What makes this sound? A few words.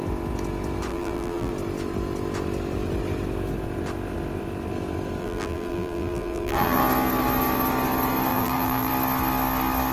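air compressor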